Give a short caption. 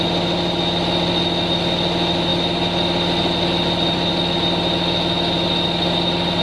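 Crane truck's engine running steadily to drive the hydraulics of its knuckle-boom crane as it lifts a concrete beam.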